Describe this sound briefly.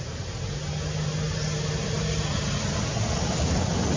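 A motor vehicle's engine rumbling.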